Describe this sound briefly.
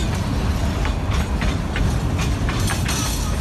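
Train carriages rolling past at close range: a steady low rumble with irregular clicks and clanks of the wheels on the track.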